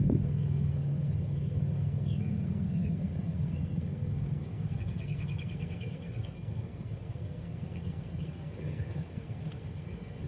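Outdoor ambience: a low engine hum slowly fades away while birds give scattered short chirps and one brief rapid trill about five seconds in.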